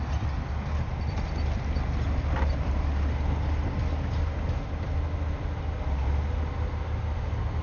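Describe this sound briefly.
Heavy diesel machinery running.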